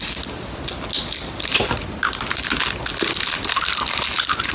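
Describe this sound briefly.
Crinkling and tearing of a small packet wrapper as MRE chewing gum is opened.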